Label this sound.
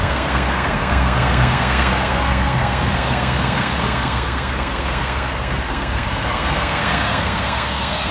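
vehicle engine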